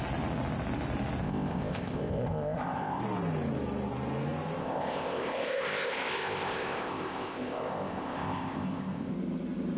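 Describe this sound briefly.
Superbike race engines in a pit lane, one clip after another.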